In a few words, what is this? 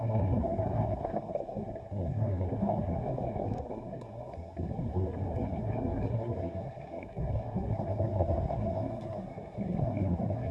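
air bubbles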